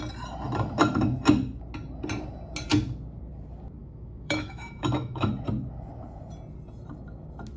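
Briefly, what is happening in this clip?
Metal clinks and clanks of a table saw blade change: the arbor nut, flange washer and saw blade being taken off and put back by hand, and wrenches working on the arbor. The clinks come in irregular clusters of sharp knocks, some of them loud.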